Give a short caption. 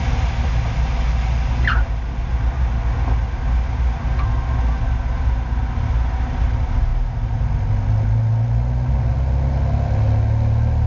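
Single-engine light airplane's piston engine and propeller at low power over wind rush as it rolls down the runway.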